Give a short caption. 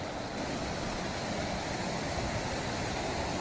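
Steady rush of a mountain stream's flowing water.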